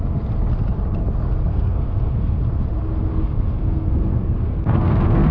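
Wind buffeting the microphone of a camera on an e-bike ridden uphill, a dense low rushing noise. About four and a half seconds in it suddenly turns louder and brighter, with crackling.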